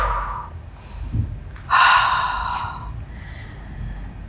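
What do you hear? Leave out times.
A woman breathing audibly close to the microphone.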